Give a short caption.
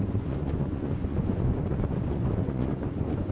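Wind buffeting the microphone on a small boat under way, over the boat's running and the rush of choppy water, a steady, unbroken rumble.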